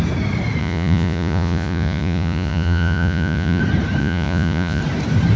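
Steady road traffic rumble, with a siren wailing faintly above it, its pitch sliding slowly up and down.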